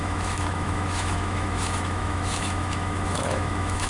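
Bible pages being turned while looking up a verse: several soft paper rustles, the most distinct about three and a half seconds in, over a steady low electrical hum.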